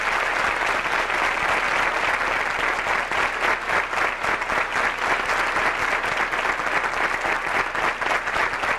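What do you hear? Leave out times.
Audience applauding.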